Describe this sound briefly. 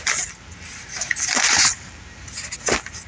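Newspaper pages rustling and crinkling as they are handled, in about five short rustles.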